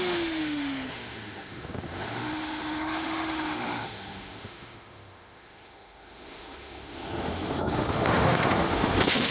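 Motorcycle engine heard from the bike itself: the revs fall away as it slows, then rise briefly and drop again. Wind noise on the microphone builds up and becomes loud near the end.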